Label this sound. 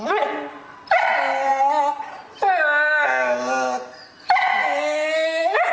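dog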